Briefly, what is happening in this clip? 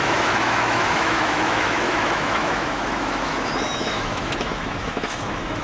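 Truck driving: steady engine and road noise.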